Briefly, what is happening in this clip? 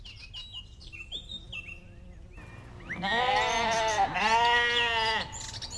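Animal calls.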